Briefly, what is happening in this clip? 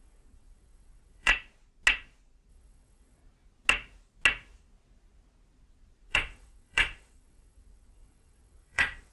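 Tok sen wooden mallet striking a wooden peg held against a person's back.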